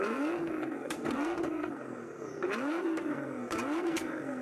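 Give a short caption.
Nissan GT-R R35's twin-turbo V6 revved hard while parked.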